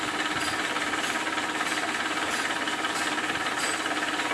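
Milling machine running steadily, its spindle turning a twist drill that bores into a black POM (acetal) plastic disc; an even mechanical hum with a few constant tones.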